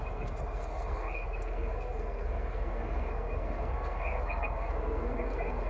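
Outdoor bush ambience: a steady low hum under an even background noise, with faint bird chirps here and there. A few sharp clicks come right at the end.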